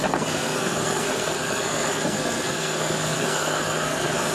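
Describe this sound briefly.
Longtail boat's open automotive engine on its long propeller shaft running steadily at cruising speed, loud and close.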